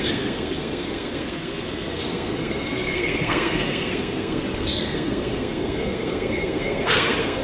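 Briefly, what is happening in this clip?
Rainforest ambience fading in: a steady low rush under several birds calling.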